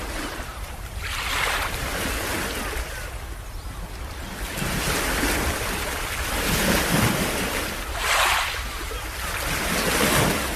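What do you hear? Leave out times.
Ocean surf washing in over a rocky shoreline.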